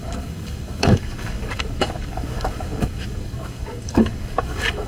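Cut pumpkin pieces being set into a steel cooking pot, with a few short knocks of the pieces against the pot, the loudest about a second in and another about four seconds in.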